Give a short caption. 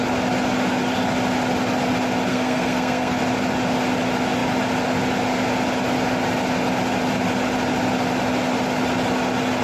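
Steady machine hum with an even hiss, like a household fan or appliance running, carrying one constant low tone.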